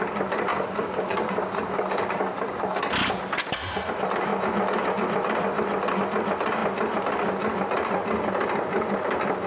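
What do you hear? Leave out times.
1919 Economy 2½ hp Model E hit-and-miss engine running.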